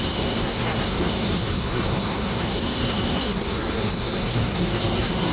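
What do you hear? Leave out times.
Insect chorus of crickets: a steady high-pitched chirring throughout.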